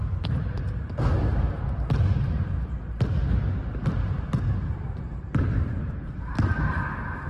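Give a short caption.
A basketball bouncing on a gym floor during a shooting drill.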